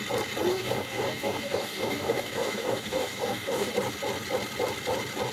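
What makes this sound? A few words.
egg spinner motor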